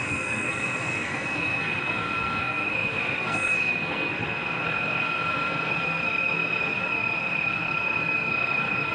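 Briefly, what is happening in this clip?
Thyssenkrupp KB 1750 batch sugar centrifugal running, its basket and spindle spinning with a loud, steady whir and a constant high whine. A few brief hisses break in.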